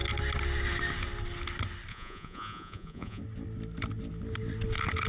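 Helmet-camera audio of a skier riding deep powder: wind rushing over the microphone and skis running through the snow, with bursts of scraping noise as he turns, the loudest near the start, just before two seconds in, and about five seconds in.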